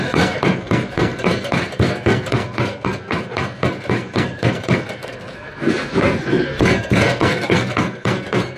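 Steel cleaver chopping raw pork and garlic into mince on a thick wooden chopping block: rapid, even knocks at about four strokes a second, briefly lighter around the middle.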